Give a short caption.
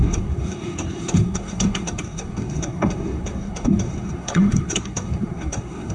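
Hands working on a golf cart's rear spring and bushing: scattered clicks and knocks of metal and rubber parts being handled.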